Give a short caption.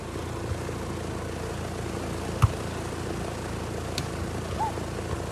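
Volleyball being struck by players' hands and arms during a rally.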